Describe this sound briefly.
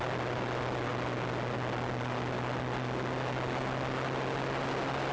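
Loud wind rush on a sunglasses-mounted microphone over a Suzuki GSX-R1100's inline-four engine running at a steady cruising note.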